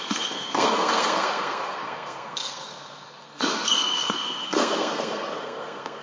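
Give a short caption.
Tennis rally.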